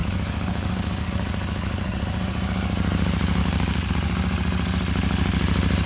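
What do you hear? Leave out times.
KTM 890 Duke R parallel-twin idling through its stock silencer with a decat pipe.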